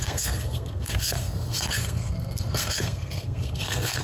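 Cardboard trading cards being flipped through by hand: faint, irregular ticks and rustles as each card slides off the stack.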